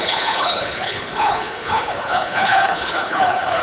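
A basketball being dribbled on a hardwood gym floor, a few scattered bounces, over the steady chatter of the crowd in the gym.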